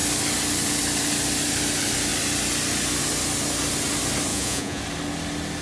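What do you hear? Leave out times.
Janilink carpet extractor working a carpet: a loud steady hiss of spray and suction from the wand over the constant hum of the machine's motor.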